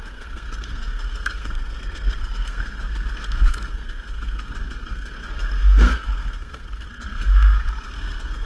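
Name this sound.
dirt bike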